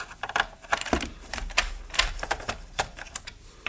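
Irregular clicks and taps of a ZX Spectrum+'s plastic case being handled and lifted open, with small screws set down on a wooden desk.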